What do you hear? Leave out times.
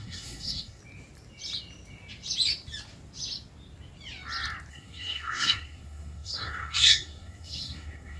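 Indian ringneck and Alexandrine parakeets chirping and squeaking in short, scattered calls while beak-feeding.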